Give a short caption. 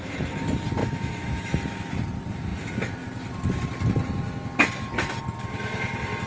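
Gas string trimmer's small engine running steadily at low speed, with a few sharp clicks.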